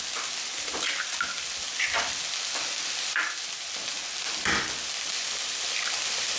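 Eggs being cracked into a plastic mixing bowl: several short, sharp taps and cracks of eggshell, one knock a little after four and a half seconds in heavier than the rest. Under them runs the steady hiss of onions frying in oil in a pan.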